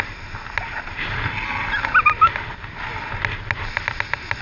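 Fat bike riding over snow: a low rumble, a few short squeaks about two seconds in, then a quick irregular run of sharp clicks near the end.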